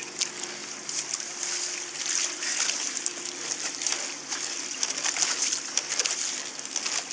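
Choppy water lapping and splashing against a kayak hull in uneven little slaps, over a faint steady low hum.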